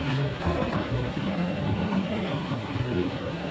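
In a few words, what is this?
washing machine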